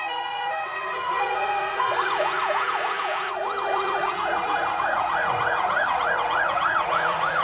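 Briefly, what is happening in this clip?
Several fire engine sirens sounding together as the trucks pass in a column: a slow rising-and-falling wail, fast sweeping yelps and a stepped two-tone hi-lo pattern overlap.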